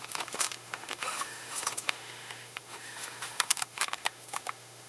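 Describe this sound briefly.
Handling noise and scattered light clicks and knocks from work in the cabinet under a kitchen sink.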